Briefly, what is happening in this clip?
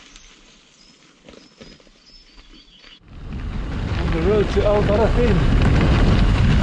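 Wind buffeting the microphone of a camera on a moving bicycle.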